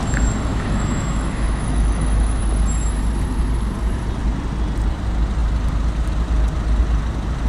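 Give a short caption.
Heavy road-transport convoy engines, a truck and its escort vehicles, running with a steady low rumble as the convoy approaches.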